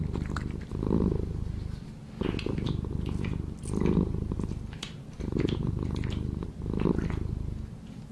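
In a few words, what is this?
cat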